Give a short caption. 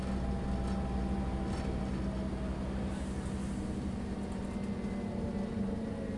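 Scania N230UD double-decker bus's five-cylinder diesel engine and drivetrain, heard from inside the cabin while driving, with a steady low hum.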